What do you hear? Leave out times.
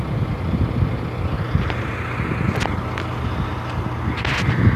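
Wind buffeting the microphone over a steady low hum.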